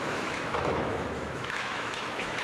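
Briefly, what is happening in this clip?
Ice hockey play on a rink: a steady noisy wash of skates cutting the ice, with a few short sharp clacks.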